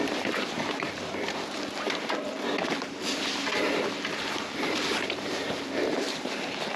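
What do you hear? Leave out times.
Footsteps on a dirt trail with the clicks and knocks of a mountain bike being pushed uphill on foot.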